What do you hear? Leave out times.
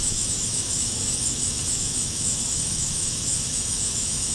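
Steady outdoor background of a high, pulsing insect chorus over a low rumble.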